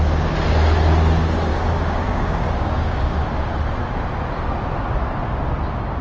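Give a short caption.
Steady low rumble of traffic and transit noise.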